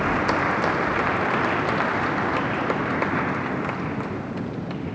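Audience applauding: many hands clapping together, at full strength at first and fading out near the end.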